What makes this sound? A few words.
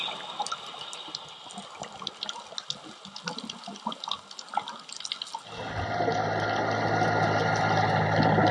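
scuba bubbles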